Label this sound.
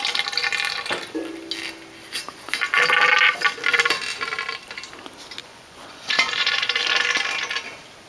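siphoned liquid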